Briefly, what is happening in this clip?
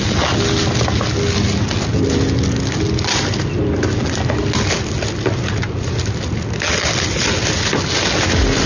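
Gift wrapping being torn open and crumpled by hand as a present is unwrapped, in irregular crinkles and rips.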